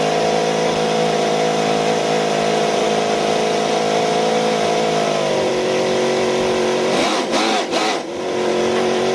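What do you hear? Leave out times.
Miniature V8 model engine running at high speed.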